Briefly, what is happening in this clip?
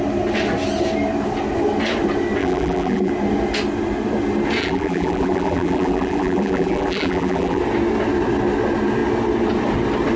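Nankai 8300- and 12000-series electric train running, heard from inside at the coupling between the two cars. Motor whine rises in pitch as the train picks up speed, over a steady running hum, with frequent clicks of the wheels over rail joints.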